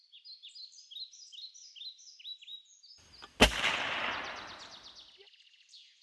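Birds chirping in a quick series of short, falling notes, then a single sharp gunshot a little over halfway through, its echo fading over about a second and a half while the chirping goes on.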